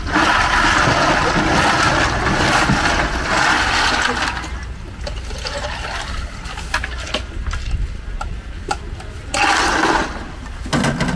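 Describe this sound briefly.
A drink being poured into a cup.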